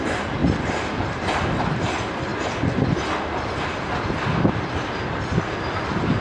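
Freight train of covered hopper wagons rolling past: a steady rumble of steel wheels on rail, with irregular clacks and knocks as the wheels cross rail joints.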